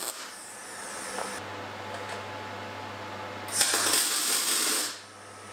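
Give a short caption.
MIG welder arcing on steel tube.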